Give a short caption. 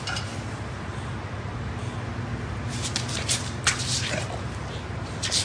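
Great Pyrenees puppy mouthing and licking a German Shepherd puppy in play.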